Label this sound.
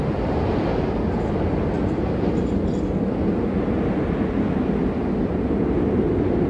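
wind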